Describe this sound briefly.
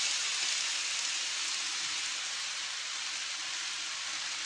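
A KATO 103 series model train running on its track.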